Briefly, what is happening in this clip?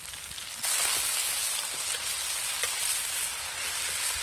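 Potato sticks frying in hot oil in a large metal pan over a wood fire, sizzling steadily, with a metal spoon stirring and scraping them in short clicks.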